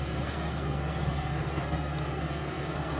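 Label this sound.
bulldozer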